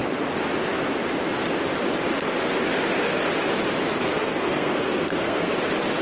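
Steady rush of flowing stream water, with a couple of faint sharp ticks.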